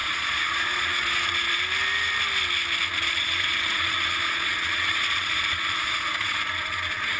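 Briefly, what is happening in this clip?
Snowmobile engine running at speed along a trail, its pitch rising and falling several times as the throttle opens and eases, over a steady rushing noise.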